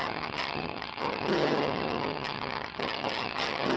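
Firecrackers going off in rapid, irregular strings of sharp pops, with a few louder bangs about one and a half seconds in and near the end.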